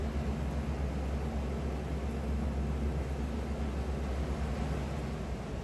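Steady low rumble of wind buffeting the microphone, over a faint hiss.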